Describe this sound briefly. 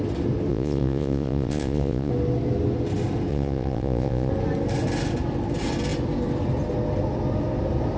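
Interior of an SMRT C751B metro train pulling away from a station: the traction motors give a whine that climbs slowly in pitch as the train gathers speed, over the steady rumble of the wheels on the track, with a few brief high clicks and rattles.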